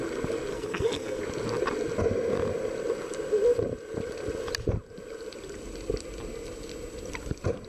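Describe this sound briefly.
Muffled underwater sound picked up by a submerged camera: a steady low hum and water noise, with scattered sharp clicks and knocks.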